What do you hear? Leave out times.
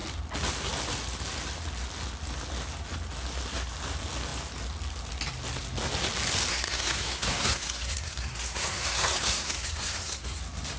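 Packaging being handled and crumpled, a continuous crinkling rustle.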